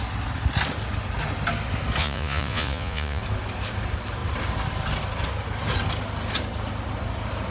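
Tractor fitted with a front blade, its engine running with a steady low rumble as it grades dirt, with scattered short, sharp clicks.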